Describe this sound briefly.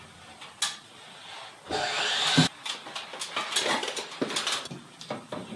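A 2x6 board being lifted and worked into place overhead as a door lintel: scattered wooden knocks and clatters.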